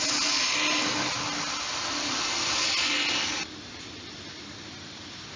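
Z-scale model ICE train running fast past close by, a hissing whir of its small motor and wheels on the rails that swells twice and cuts off suddenly about three and a half seconds in, leaving a quieter steady hiss.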